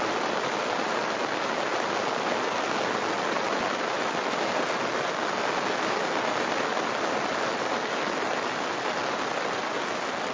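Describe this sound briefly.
Steady rain falling, a dense even hiss that slowly grows fainter.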